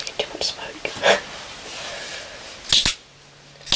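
Piezo igniter of a butane jet lighter clicking: a quick pair of sharp clicks about three seconds in and another just before the end, with no flame catching yet.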